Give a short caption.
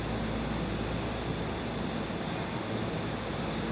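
Steady hum and hiss of a Tokyo Metro 2000-series subway train standing at an underground platform, with a faint high steady tone over it.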